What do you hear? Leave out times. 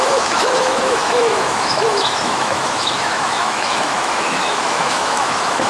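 Low cooing, hooting bird calls.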